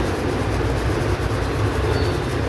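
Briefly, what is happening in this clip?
Steady low droning background noise with a constant hum underneath, like a running machine.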